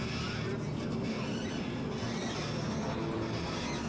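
Tram running, heard from inside the car: a steady low hum with the noise of the wheels on the rails.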